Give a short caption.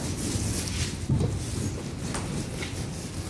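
Long-handled roller working polyester resin into wet fibreglass mat on a boat hull: soft wet patter with scattered clicks and knocks.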